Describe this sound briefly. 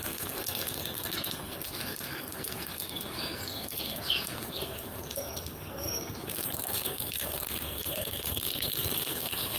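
Small birds chirping and calling at intervals, with a few short high whistled notes, over a faint steady hiss.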